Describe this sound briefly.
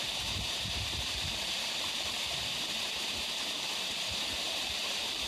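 Steady rushing hiss like running water, with a few brief low rumbles.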